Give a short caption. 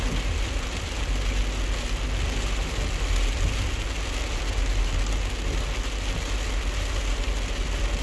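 Steady truck-cab driving noise in rain: a low engine and road rumble with the hiss of tyres on wet pavement and rain on the windshield.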